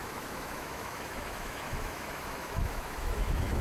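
Wind buffeting the microphone: a steady rush with low, gusty rumbles that grow stronger about three seconds in.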